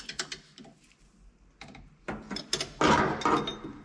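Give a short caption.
Ratchet spanner clicking in irregular runs, with metal clinks, as a 14 mm carburetor mounting nut on a 1964 VW Beetle engine is undone.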